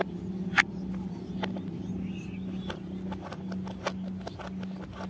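Light plastic clicks and taps as a take-apart toy train is handled and its wheel screw is worked with a plastic toy screwdriver, over a steady low hum. The sharpest click comes about half a second in.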